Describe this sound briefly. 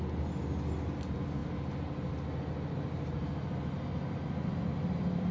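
Scania L94UB single-deck bus, with its nine-litre five-cylinder diesel and ZF automatic gearbox, running under way and heard from inside the passenger saloon.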